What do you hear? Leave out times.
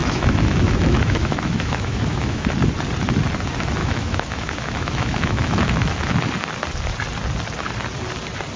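Steady rain falling on wet pavement.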